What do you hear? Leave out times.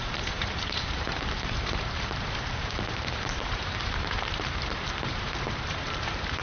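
Steady rain falling, with many irregular sharp drip impacts of drops landing close by over a low, steady rumble.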